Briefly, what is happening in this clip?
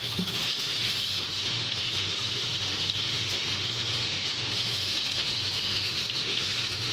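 Tap water gushing steadily into a basin of fern leaves as they are rinsed and stirred by hand.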